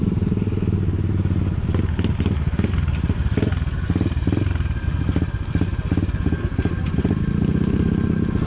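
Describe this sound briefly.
SYM Cruisym 250 scooter's single-cylinder engine running on a rough dirt track, its pitch rising and falling with the throttle.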